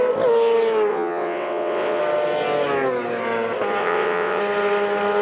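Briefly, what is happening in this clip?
Racing sidecar engines running hard out on the circuit.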